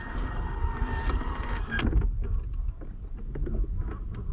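Bow-mounted electric trolling motor whining: it spins up with a quick rise in pitch, runs steadily for about two seconds, then cuts off.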